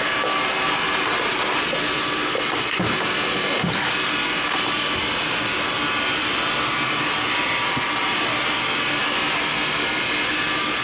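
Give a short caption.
Xiaomi Mi Robot Vacuum cleaning a laminate floor: its brushless suction-fan motor and brushes run with a steady whir.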